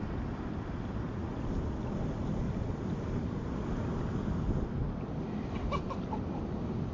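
Wind buffeting the microphone over the wash of surf on a rocky shore: a steady low rush with no break.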